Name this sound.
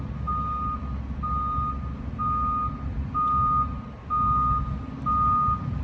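reversing beeper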